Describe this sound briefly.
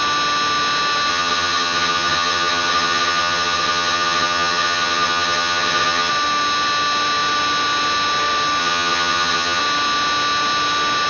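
Steady electrical hiss with several steady high-pitched whining tones over it: interference noise on the audio of an analog 5.8 GHz FPV video link.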